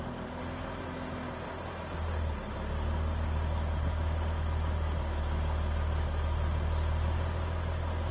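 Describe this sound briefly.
Heavy vehicle engine running steadily, its pitch rising and dipping slightly now and then.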